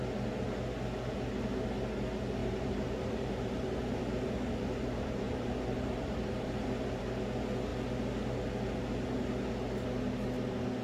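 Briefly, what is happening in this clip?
Steady hum of a running appliance or fan in a small room.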